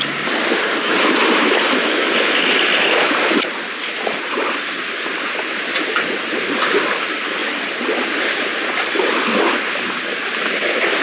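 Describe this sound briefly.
Steady rushing noise of seawater lapping against a concrete seawall, with scattered sharp clicks of fishing tackle being handled.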